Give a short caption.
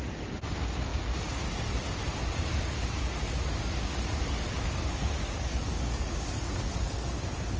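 Water pouring over a low concrete weir in a steady rush.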